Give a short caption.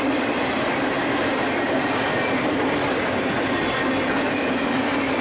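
Double-stack container cars of a freight train rolling past at speed, making a steady loud noise of steel wheels on rail with a faint high whine running through it.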